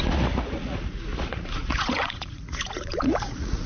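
Lake water sloshing and splashing in uneven strokes, over a low rumble.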